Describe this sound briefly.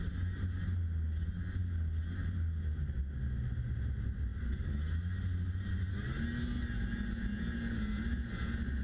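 1992 Polaris Indy Lite 340 snowmobile's two-stroke engine running steadily, its pitch rising and falling a few times with the throttle.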